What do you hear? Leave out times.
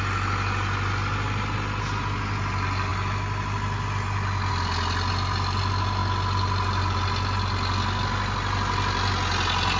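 LS Plus 80 tractor's diesel engine running steadily under front-loader work.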